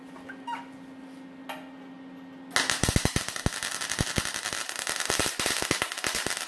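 Arc welder's arc crackling and popping on steel for about four seconds after a steady low hum, then cutting off suddenly. The arc pops instead of giving an even frying-bacon sizzle, a sign that the welding current is set too cold.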